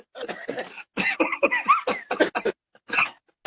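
Men laughing hard over a video call: breathy, broken bursts of laughter with short gasps between them.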